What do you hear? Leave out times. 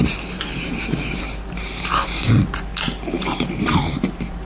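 A man chewing fried chicken with his mouth near the microphone: soft chewing and lip-smacking clicks.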